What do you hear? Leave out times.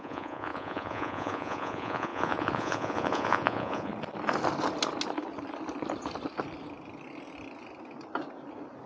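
Mountain bike riding along a dirt trail: tyres rolling and crunching over dirt and gravel, with many small clicks and rattles from the bike.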